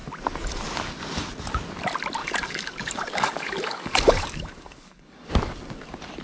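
Water sloshing and splashing in a river: irregular small splashes and trickling, with a dull thump about five and a half seconds in.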